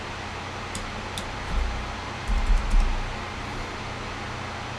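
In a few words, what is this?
computer mouse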